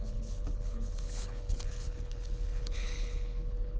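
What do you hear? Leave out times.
Car cabin rumble from the engine and road, heard from a passenger seat.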